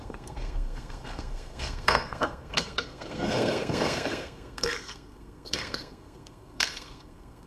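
A metal spoon clinking against and scraping a stainless steel saucepan as soup is stirred and spooned. Several sharp clinks, with a longer scrape about three to four seconds in, and a bowl set down on the counter.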